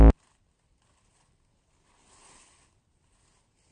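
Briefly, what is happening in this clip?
Dry leaves rustling and crackling faintly as someone moves on the forest floor.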